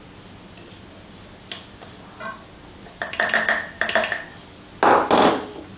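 A plastic syringe clicks and clinks against the metal tube of a RockShox Boxxer fork's air side as 5 ml of oil is pushed into the air chamber, with a thin high ring among the clicks. About five seconds in come two sharp knocks close together.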